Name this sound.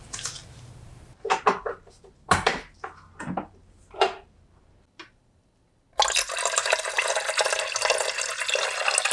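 water tap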